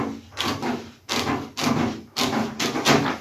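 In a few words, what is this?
scissors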